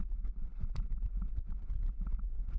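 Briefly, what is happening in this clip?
Mountain bike riding fast down a rocky, gravelly trail: the bike rattles and clatters in quick, irregular clicks as the tyres hit stones, over a steady rumble of wind on the microphone.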